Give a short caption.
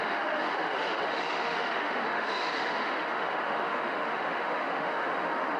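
Train rolling past in a steady rush of wheel and rail noise.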